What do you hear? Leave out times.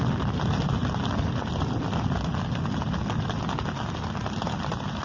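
Heavy rain pattering steadily on a tarp shelter, a dense hiss of fine drop ticks.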